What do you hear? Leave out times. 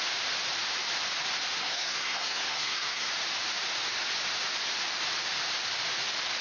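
Steady rain falling during a thunderstorm: an even, unbroken hiss with no thunder.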